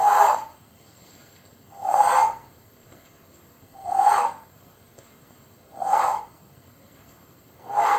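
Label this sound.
breathing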